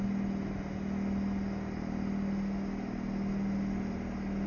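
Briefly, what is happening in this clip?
E656 'Caimano' electric locomotive standing still.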